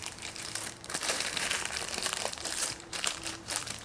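Clear plastic bag crinkling as it is handled and pulled around a bouquet's cut stems. The crinkling is irregular and goes on throughout.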